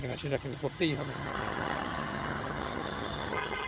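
Steady road traffic noise, with a short car horn toot near the end.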